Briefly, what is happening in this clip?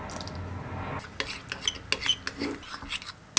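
Metal spoon stirring a thick mayonnaise and barbecue sauce in a ceramic bowl, clinking and scraping against the bowl in a quick, irregular run of clicks.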